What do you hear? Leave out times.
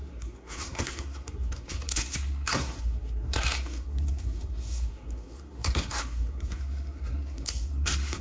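Plastic back cover of a Huawei R219h pocket Wi-Fi router being pried and unclipped by hand: a run of irregular sharp clicks and scrapes.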